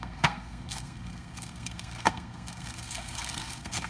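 Cosmetics packaging rustling and crinkling as hands rummage among products in a gift box, with two sharp knocks, about half a second and two seconds in.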